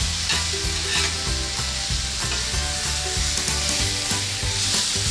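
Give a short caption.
Marinated chicken breasts sizzling on a hot 36-inch Blackstone flat-top griddle, with metal spatulas scraping and clicking on the steel cooktop as the pieces are moved and flipped.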